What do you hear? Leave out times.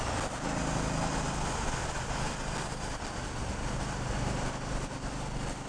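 Motorcycle engine running at freeway speed, a low drone under steady rushing wind noise on the microphone.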